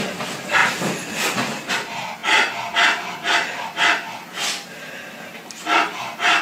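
Bull terrier snorting and huffing in short, quick breaths, about two a second, with a brief pause about five seconds in.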